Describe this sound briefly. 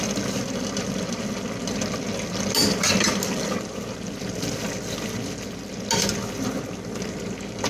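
A metal spoon stirring vegetables in a stainless steel pot.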